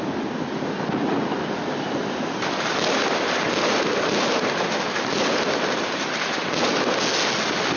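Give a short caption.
A dense, continuous barrage of fireworks going off, loud crackling and popping with no break.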